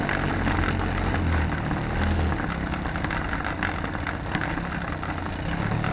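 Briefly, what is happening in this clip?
The engine of a Great Planes Slow Poke RC model airplane, picked up by a camera mounted on the plane and mixed with heavy vibration noise.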